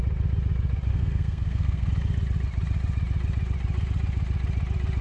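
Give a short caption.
2013 Victory Boardwalk's V-twin running through an upgraded aftermarket exhaust, idling steadily with a deep, uneven beat.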